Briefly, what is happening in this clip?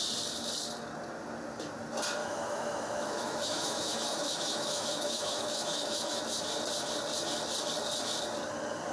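Smooth pebbles being stirred and scraped around a hot steel wok with a spatula, heating them for stone-baked shrimp.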